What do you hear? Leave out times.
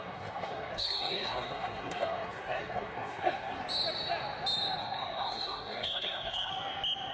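Several short, high referee-style whistle blasts at two different pitches, sounding over a constant hubbub of voices and shouting in a large echoing hall.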